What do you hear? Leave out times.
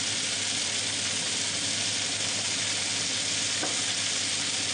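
Frying pan of diced onion and potato sizzling steadily, with a low hum underneath.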